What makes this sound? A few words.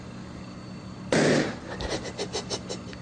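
balloon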